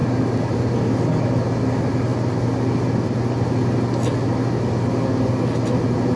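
Steady low mechanical hum with an even, unchanging pitch over general outdoor city noise, with a few faint ticks in the second half.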